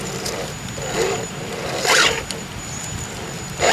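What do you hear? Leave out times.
Electric motor and gear drivetrain of a radio-controlled Jeep rock crawler whining under throttle as it climbs a boulder, in two long pushes with the pitch rising and falling.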